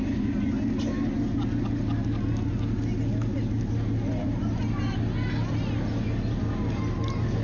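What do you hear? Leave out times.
Lifted full-size pickup truck's engine running steadily at parade pace, a deep, even drone, with voices of the crowd over it.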